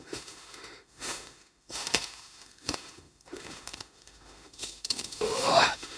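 Footsteps crunching and rustling through dry brush and dead leaves, in uneven bursts about once a second, while bushwhacking through woods. A brief voice sounds about five seconds in.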